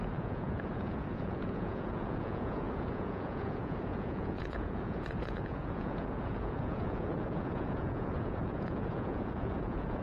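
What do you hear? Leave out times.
Wind rushing over the microphone of a camera riding along on a bicycle, a loud steady rumble.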